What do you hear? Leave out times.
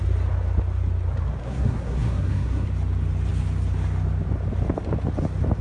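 Polaris RZR XP 1000 side-by-side's twin-cylinder engine running steadily, heard from inside the cab while driving.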